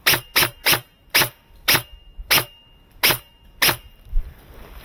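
Airsoft rifle firing eight single shots in semi-auto, roughly half a second apart with the gaps widening slightly, each a short sharp shot.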